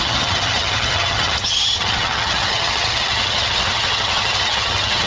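Arctic Cat Prowler 550 UTV's single-cylinder engine running steadily with a rapid, even thudding pulse, heard from inside its canvas cab with a steady hiss over it. A short click comes about one and a half seconds in.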